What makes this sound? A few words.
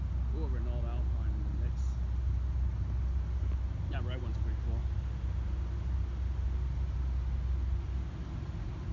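car engine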